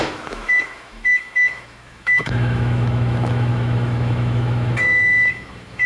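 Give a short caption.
Over-the-range microwave oven.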